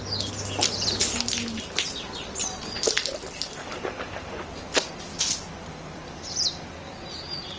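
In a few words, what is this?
slurping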